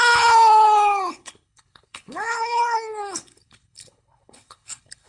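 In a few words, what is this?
cat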